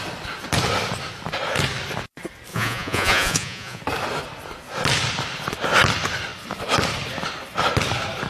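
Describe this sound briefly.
A basketball being dribbled on a hardwood gym floor.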